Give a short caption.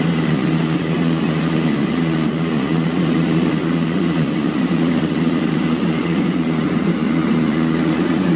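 Cabin noise of a DHC-6 Twin Otter's twin PT6A turboprops and propellers climbing out after take-off: a loud, steady drone with strong propeller tones.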